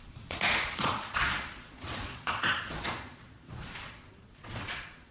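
Footsteps scuffing across a littered wooden floor, an uneven string of short steps about two a second, loudest about half a second in.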